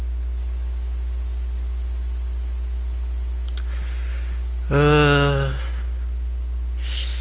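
Steady low electrical hum, with a couple of faint clicks a little before four seconds in and a man's short, level-pitched "hmm" about five seconds in, with soft breaths around it.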